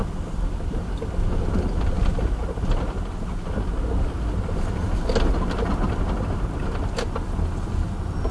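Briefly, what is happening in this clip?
A car's low engine and road rumble heard from inside the cabin as it drives through city traffic, with a few short knocks and rattles from bumps.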